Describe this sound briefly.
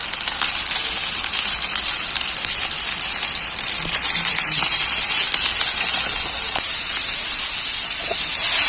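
Diced vegetables sizzling in hot oil in a nonstick frying pan, with a steady hiss and scattered small pops.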